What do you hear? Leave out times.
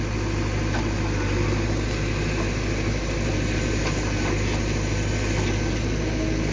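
JCB 3DX backhoe loader's four-cylinder diesel engine running steadily while the backhoe arm works, with a few short, sharp knocks.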